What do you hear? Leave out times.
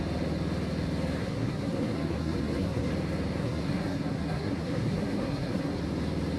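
Steady, loud drone of running plant machinery in a water filter room: a constant hum made of several steady tones, unchanging throughout.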